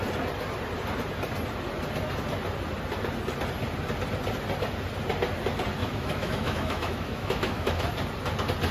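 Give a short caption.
Miniature railway train running through a tunnel: a steady rumble of the train with its wheels clacking over the rail joints.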